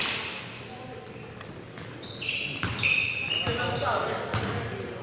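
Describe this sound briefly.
A basketball bouncing on a hardwood gym floor, with sneakers squeaking in short high chirps and players' indistinct calls ringing in the large hall.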